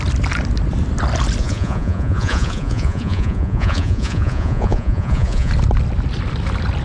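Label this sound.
water splashing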